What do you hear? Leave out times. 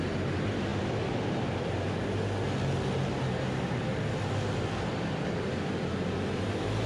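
Several pit bikes' small engines running together as they race laps, a steady droning drone.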